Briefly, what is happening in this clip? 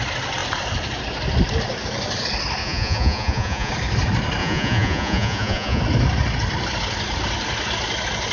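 Semi-truck diesel engine idling steadily.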